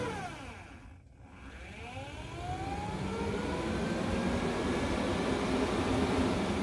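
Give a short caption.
Heng's Vortex RV roof vent fan spinning up, its hum rising in pitch to a steady run.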